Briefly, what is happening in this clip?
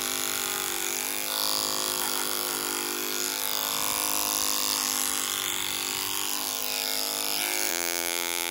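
Electric horse clipper running quietly and steadily as its blade cuts through the short hair on a horse's jaw.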